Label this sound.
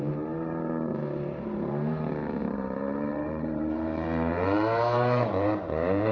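model airplane engine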